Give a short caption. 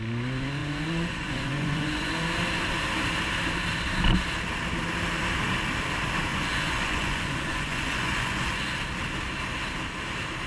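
Motorcycle engine accelerating through the gears.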